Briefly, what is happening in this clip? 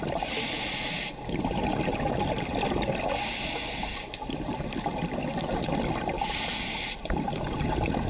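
A scuba diver breathing through a regulator, heard underwater.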